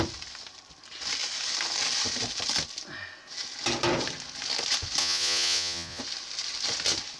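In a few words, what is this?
bubble wrap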